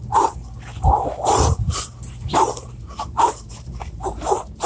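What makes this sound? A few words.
dog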